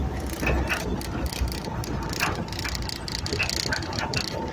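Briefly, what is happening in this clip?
Vehicle driving over a rough dirt track: a steady low engine rumble with the body rattling and knocking over bumps and stones.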